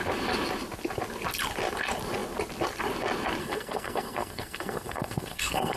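Close-miked chewing of a last mouthful of japchae glass noodles, with wet mouth clicks and lip smacks coming at irregular intervals.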